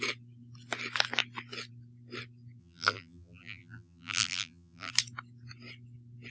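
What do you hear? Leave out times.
A person chewing a mouthful of Lay's kettle-cooked potato chips.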